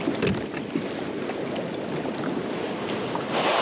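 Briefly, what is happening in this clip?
Wind buffeting the microphone and choppy lake water lapping against a fishing kayak's hull, with louder gusty stretches and rustle and handling noise.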